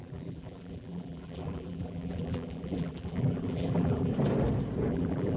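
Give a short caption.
Tornado winds heard from inside a house.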